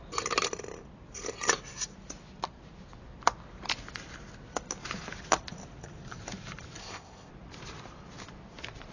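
A hand rummages among draw balls in a glass bowl. Then come a series of sharp clicks and rustling as a plastic draw ball is twisted open and the paper slip inside is unfolded.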